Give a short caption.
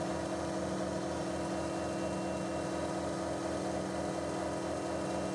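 Denford Novamill CNC milling machine running steadily, its spindle and axis motors driving a small end mill that cuts around the edge of a brass name plate.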